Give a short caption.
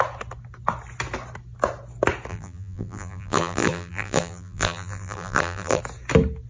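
Silicone butterfly-shaped Simple Dimple popper fidget toy, its bubbles pressed in one after another with a thumb, each giving a sharp click. There are about fifteen clicks, irregularly spaced.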